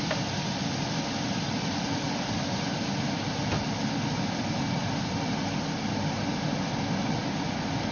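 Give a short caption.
Chicken fillet and asparagus sizzling steadily in a wok over a low hum, with a few sharp knocks of a wooden spatula against the pan.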